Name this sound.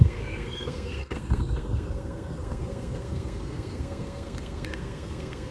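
wind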